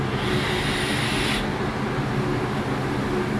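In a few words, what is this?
vape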